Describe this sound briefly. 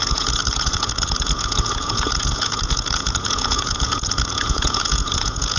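Heavy rain pattering thickly and steadily, close to the microphone, with a steady low rumble underneath.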